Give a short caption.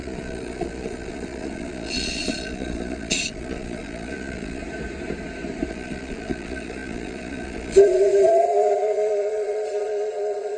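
Steam locomotive cab ride: a steady rumble and clatter of the running train.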